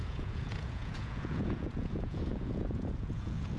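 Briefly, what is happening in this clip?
Wind buffeting the microphone of a bicycle-mounted action camera while riding, a steady low rumble mixed with tyre and road noise.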